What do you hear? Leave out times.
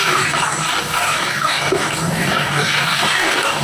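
Water poured slowly over a small glass fish tank and splashing off the glass, rinsing a citric-acid and detergent scale remover from its panels, with a low steady hum underneath.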